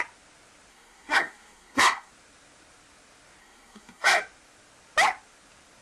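A dog barking: five short, sharp barks, two close together, then a pause of about two seconds before the last three.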